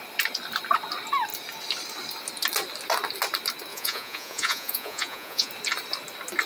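Week-old schnauzer puppies suckling at their mother's teats: faint, irregular wet clicks and smacks, loudest around two and a half to three and a half seconds in.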